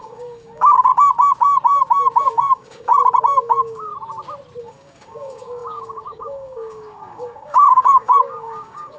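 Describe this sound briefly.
A local zebra dove (perkutut) singing actively.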